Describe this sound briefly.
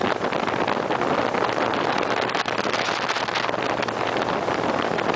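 Speedboat running at speed: a steady low engine drone under the rush of wind on the microphone and water churning along the hull.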